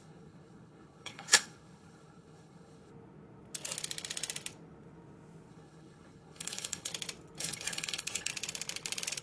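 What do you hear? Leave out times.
Hand-cranked circular sock machine knitting tuck-stitch rows: runs of rapid fine clicking as the needles ride through the cams, in several spells with short pauses between them.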